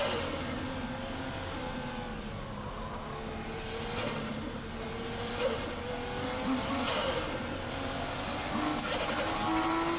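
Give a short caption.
Toyota JZX-series car's JZ straight-six engine under hard driving, heard from inside the cabin: the revs climb and drop sharply again and again, with a short burst of hiss each time the revs fall.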